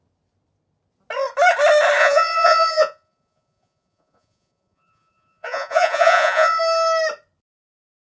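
A rooster crowing twice, about four seconds apart. Each crow is a few short broken notes running into one long held note.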